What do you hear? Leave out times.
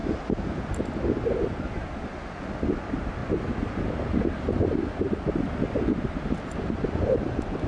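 Wind buffeting the camera's microphone: a loud, uneven rumble that rises and falls in gusts.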